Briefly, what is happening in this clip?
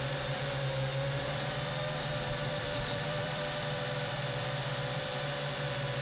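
WLToys Q222G quadcopter's motors and propellers buzzing steadily in flight, heard from the drone's onboard camera.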